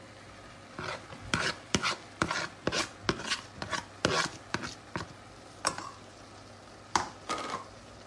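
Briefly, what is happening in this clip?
Metal spoon scraping and knocking against a stainless steel pot as chopped onions are added and stirred into browning minced meat.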